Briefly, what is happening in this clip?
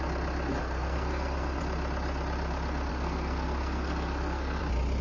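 JLG telehandler's diesel engine running steadily at idle.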